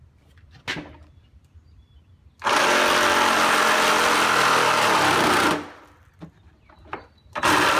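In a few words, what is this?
reciprocating saw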